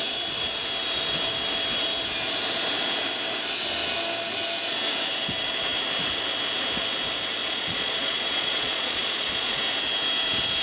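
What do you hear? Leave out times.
Homemade steam raising blower for a miniature steam locomotive, a 12 volt motor driving a fan impeller, running at full speed. It gives a steady high whine over rushing air.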